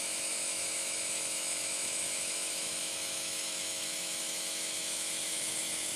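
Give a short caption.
Vacuum suction machine of an engine carbon-cleaning rig running steadily while it draws carbon-cleaner fluid out of the engine into its filter canister.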